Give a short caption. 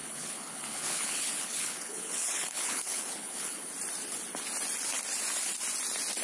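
Footsteps crunching and rustling through dry bamboo leaf litter and undergrowth, in uneven bursts of crackling.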